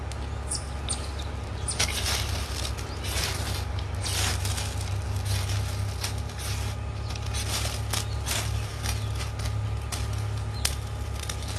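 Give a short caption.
Ferro rod struck repeatedly with a knife to throw sparks into small piles of wood shavings, in clusters of short rasping scrapes, over a steady low hum.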